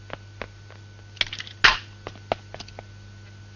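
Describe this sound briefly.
A few short, sharp clicks and knocks.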